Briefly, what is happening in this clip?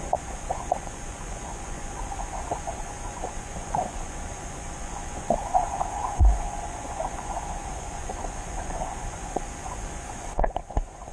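Underwater sound picked up by a submerged camera.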